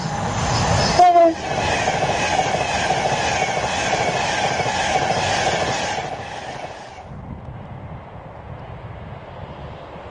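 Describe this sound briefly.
Class 390 Pendolino electric train passing at speed.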